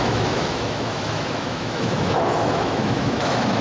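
Water rushing and splashing in a fish-hatchery sorting tank as salmon are handled. The rush is steady, with a louder stretch of splashing a little over two seconds in that lasts about a second.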